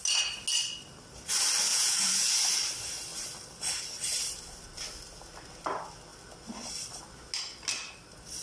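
A metal spoon clinking and scraping on a plate as chopped tomato is pushed off into a pan, with about a second of hissing one and a half seconds in. A spoon then stirs in the pan, with a couple of sharp clinks near the end.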